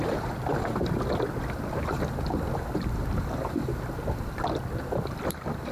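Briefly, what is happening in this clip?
Wind buffeting the microphone over choppy water slapping against the side of a small wooden boat, with many short slaps and knocks.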